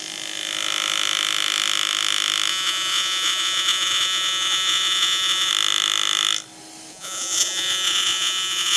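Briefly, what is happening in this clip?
Pneumatic engraving handpiece buzzing as its graver cuts into a metal coin, a steady high-pitched whir.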